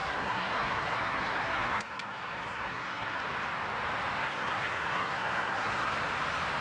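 Steady jet engine noise from an Airbus A380's four Rolls-Royce Trent 900 engines at taxi power as the airliner rolls slowly. The level drops suddenly about two seconds in, then builds back.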